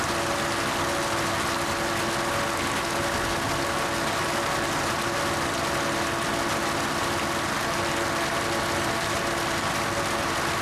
Mergenthalerring, Berlin, Deutschland - A100 - bauabschnitt 16 / federal motorway 100 - construction section 16: agitator and pump
cleaning the drum of a concrete mixer truck, pump separates concrete and water, water runs into the basin, agitator starts agitating
january 2014
Berlin, Deutschland, European Union, 22 January 2014, 16:30